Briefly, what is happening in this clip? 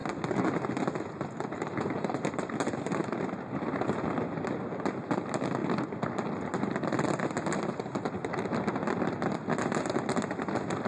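Aerial fireworks shells bursting in rapid, unbroken succession.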